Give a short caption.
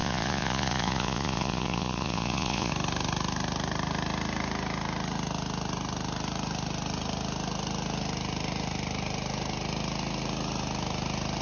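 Engine of a DR Field & Brush walk-behind mower running steadily.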